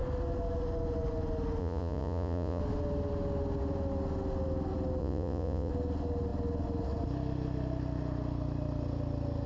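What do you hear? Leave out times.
Yamaha Raptor 700R's single-cylinder four-stroke engine, fitted with a full aftermarket exhaust, running at speed down the road.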